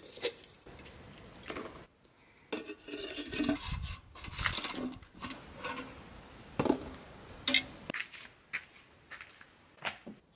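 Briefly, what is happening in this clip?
Metal tongs clinking and scraping as lumps of charcoal are picked out of a clay shichirin grill and dropped into a tin charcoal-extinguishing can: a run of irregular sharp clicks and clatters.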